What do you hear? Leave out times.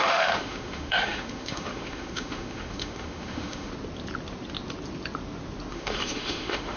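Close-miked chewing and eating of char kway teow, stir-fried flat rice noodles: wet mouth sounds and small clicks.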